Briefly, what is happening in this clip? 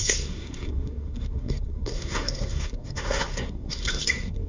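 Washed sago pearls tipped and scraped out of a stainless steel bowl into a pressure cooker.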